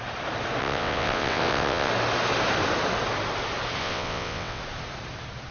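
Ocean surf breaking on a sandy beach: a rush of wave noise that swells about a second in and slowly fades toward the end.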